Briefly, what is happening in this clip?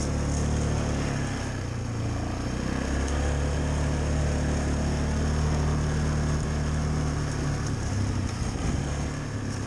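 Yamaha ATV's single-cylinder engine running hard along a trail, its note rising and falling several times as the throttle is opened and eased.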